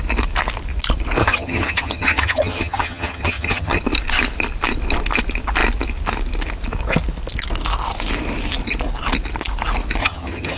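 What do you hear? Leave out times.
Close-miked chewing of crusty bread: continuous moist crunching and smacking as a person chews, with fresh bites along the way.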